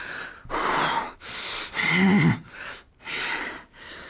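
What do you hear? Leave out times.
Soft lump of modelling clay being squashed and kneaded flat by hand.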